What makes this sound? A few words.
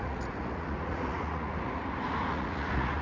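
traffic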